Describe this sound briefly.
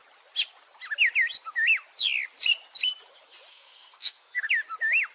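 White-rumped shama (murai batu) singing in an aggressive, fired-up way.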